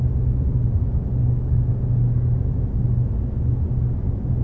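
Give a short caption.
A steady low rumble with a droning hum, unchanging throughout.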